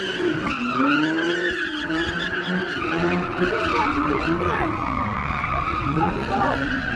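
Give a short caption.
A car doing donuts.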